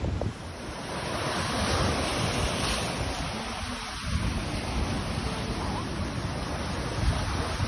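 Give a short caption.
Sea surf breaking and washing over a rocky shore, a steady rushing hiss that swells and eases.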